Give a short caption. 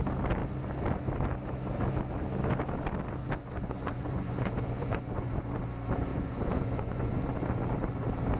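Motorcycle engine running at road speed under heavy wind buffeting on the microphone.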